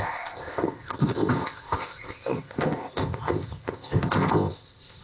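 Irregular clicks, knocks and scrapes of hands working the plastic drain-valve housing under a top-loading washing machine as its rubber valve seal is pulled out, with short squeaks and a sharp knock near the end.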